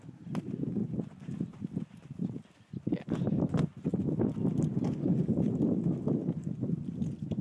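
Hoofbeats of a Tennessee Walking Horse walking on soft arena sand: a quick, irregular run of low thuds that grows busier about halfway through.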